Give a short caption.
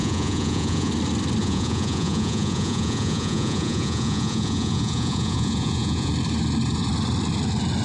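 New Holland combine harvester running while cutting rice: the engine and threshing machinery make a loud, steady drone that does not let up.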